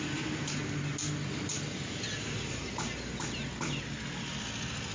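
A vehicle engine running steadily, a low even hum, with scattered light metallic clicks and clinks as a brake drum is handled on its wheel hub.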